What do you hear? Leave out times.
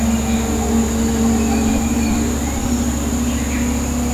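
A steady, high-pitched insect drone, typical of crickets or cicadas in tropical forest, over a low steady rumble.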